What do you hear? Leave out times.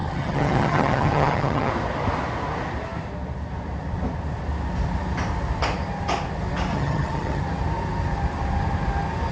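Alstom NS-16 rubber-tyred metro train running at speed between stations, heard from inside the car: a steady low rumble with a whining tone that wavers in pitch.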